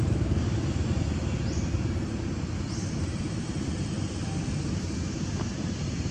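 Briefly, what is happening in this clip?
A motor vehicle passing by.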